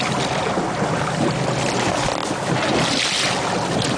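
Wind buffeting the microphone over open sea, with water lapping and splashing against the side of an inflatable boat. Two short, louder rushes of noise come near the middle.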